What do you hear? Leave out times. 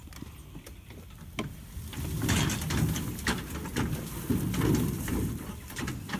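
Tow-behind dump cart, emptied with its bed still tipped up, rattling and clanking in quick irregular knocks as a golf cart pulls it over bumpy grass.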